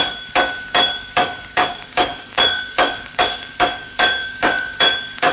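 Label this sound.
mortar and pestle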